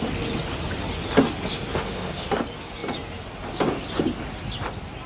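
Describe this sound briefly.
Steady outdoor ambience.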